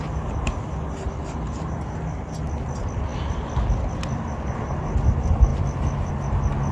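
Crickets chirping in an even, rapid pulse of about five chirps a second, over a steady hiss, with a few faint clicks.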